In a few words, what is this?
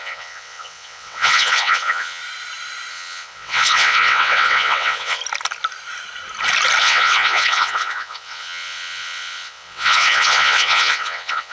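water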